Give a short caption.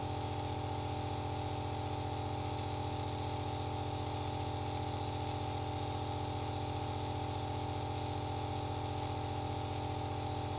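Compressor nebulizer running steadily: a constant motor hum under a high hiss of air and mist through the medication cup and face mask.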